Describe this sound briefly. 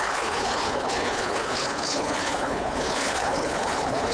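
Skateboard wheels rolling over rough asphalt, with several sharp clacks of the board popping and landing tricks.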